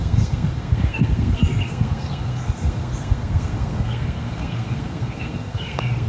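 Songbirds chirping sporadically over a low, fluctuating rumble of wind on the microphone, with a single faint tap of a putter striking a golf ball near the end.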